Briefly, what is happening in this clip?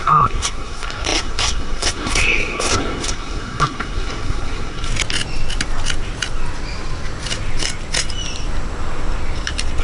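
Knife scraping and cutting as garlic and ginger are peeled and sliced by hand, with small splashes as the pieces drop into a clay bowl of water.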